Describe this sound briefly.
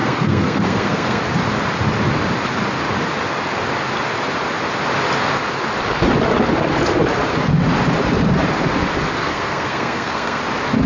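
Heavy rain pouring steadily onto plants and wet ground.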